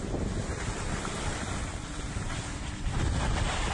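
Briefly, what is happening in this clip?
Wind buffeting the microphone of a camera carried by a downhill skier, with the hiss and scrape of skis on the snow.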